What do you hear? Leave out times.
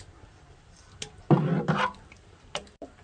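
Hot malt liquid being scooped from a large pot and poured into an enamel bucket.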